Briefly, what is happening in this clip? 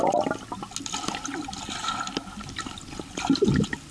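Pool water heard through an underwater camera: a muffled, low wash of water movement.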